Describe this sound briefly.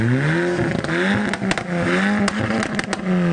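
Volkswagen Golf R Mk6's turbocharged four-cylinder revved from idle, blipped again and again so the pitch climbs and drops, ending in a long falling rev. Sharp exhaust pops crack between the blips.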